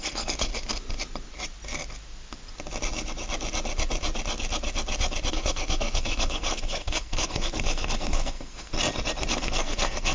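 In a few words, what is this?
rubbing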